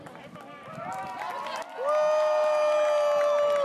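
Crowd of students yelling, then one loud, high-pitched scream starting about halfway in. It is held at a steady pitch for about two seconds and cuts off just before the end.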